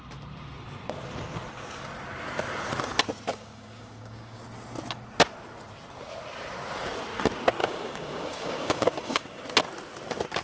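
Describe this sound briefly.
Skateboards rolling on concrete and asphalt, a steady rolling rumble broken by many sharp clacks of the boards as tails pop, boards land and trucks strike.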